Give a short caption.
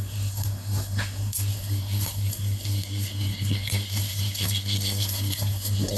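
Soil and fine roots crackling and scratching as they are picked out of a golden dewdrop's root ball, in many small irregular clicks.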